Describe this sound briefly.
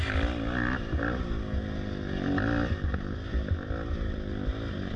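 Racing ATV engine revving up and down over and over as the throttle is worked along a rough dirt trail, heard close from the quad itself.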